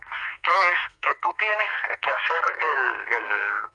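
Speech only: a man talking in Spanish over a remote link, the voice thin and phone-like.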